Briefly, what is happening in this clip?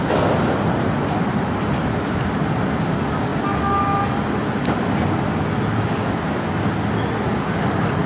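Steady din of construction-site machinery and street traffic, with a few sharp knocks scattered through it.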